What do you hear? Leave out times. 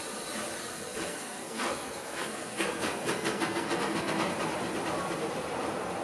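Merchant Navy class steam locomotive 35018 British India Line hissing steam.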